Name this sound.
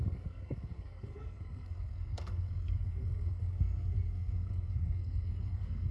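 car engine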